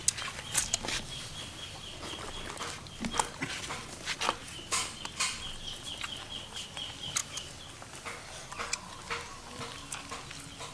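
A knife cutting open a cooked softshell turtle, giving irregular sharp clicks and crunches as the shell is worked loose. A thin high chirping runs in the background through the first half.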